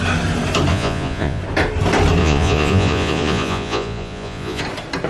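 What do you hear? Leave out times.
Lift arrival chime, one short bright ring.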